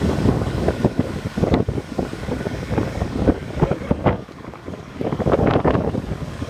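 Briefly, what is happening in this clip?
Wind buffeting the microphone over road and engine noise from riding in traffic.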